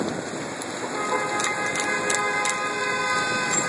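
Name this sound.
car horn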